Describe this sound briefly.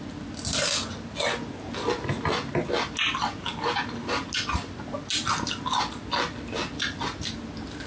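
Close-miked chewing and biting of fresh cucumber and crispy fried catfish belly: an irregular string of small crunches and mouth clicks.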